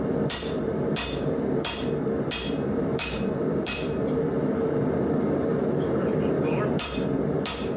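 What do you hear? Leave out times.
Hand hammer striking the top die of a spring fuller, necking down red-hot steel bar stock on an anvil.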